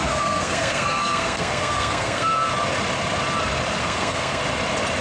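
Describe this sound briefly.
Work truck's engine running as it moves.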